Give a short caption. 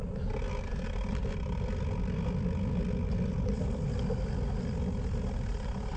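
Cyclocross bike riding over rough off-road ground: a steady heavy rumble with wind buffeting the microphone, and scattered clicks and rattles from the bike.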